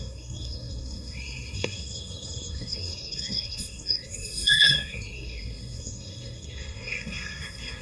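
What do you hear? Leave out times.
Several small birds singing and chirping.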